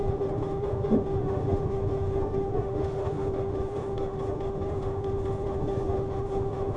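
Janome sewing machine stitching at a steady, constant speed, sewing a circle with a circular sewing attachment: an even motor hum with the needle's fast, regular stitching clatter.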